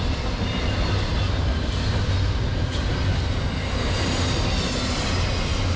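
Double-stack intermodal freight cars rolling past close by: a steady, loud rumble of steel wheels on rail, with faint high wheel squeal now and then and a single click about halfway through.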